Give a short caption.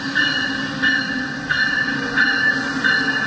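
Toy electric train running on plastic track.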